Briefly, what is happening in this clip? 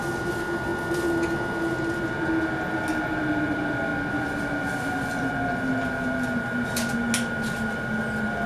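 Traction motors of a JR E233-7000 series electric motor car whining under braking, the whine falling steadily in pitch as the train slows to a stop, over steady running noise and a constant high tone.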